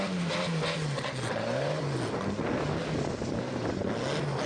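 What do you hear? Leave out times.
Turbocharged tractor engine being revved hard.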